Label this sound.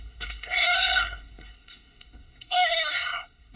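cat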